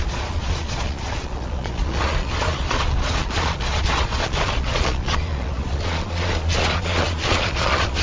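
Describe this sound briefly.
A brush scrubbing rapidly and repeatedly across a woven wicker planter, scraping off its worn, flaking finish.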